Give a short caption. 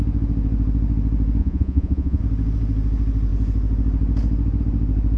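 Kawasaki Ninja 300 parallel-twin engine idling steadily.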